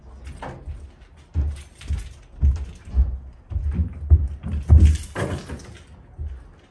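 Footsteps climbing carpeted wooden stairs, heavy thuds about two a second, with a louder thump and a rattle about four and a half seconds in.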